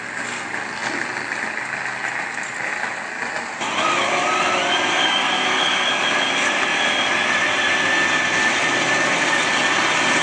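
Mud truck's engine running hard at high revs as it churns through a mud pit. About three and a half seconds in it suddenly gets louder and holds a steady high whine.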